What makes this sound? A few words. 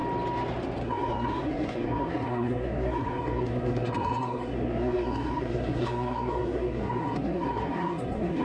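track loader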